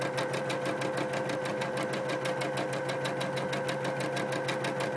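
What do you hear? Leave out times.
Computerized embroidery machine stitching, its needle running at a fast, even rhythm over a steady motor hum.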